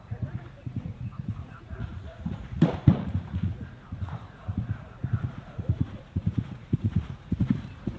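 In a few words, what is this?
horse hooves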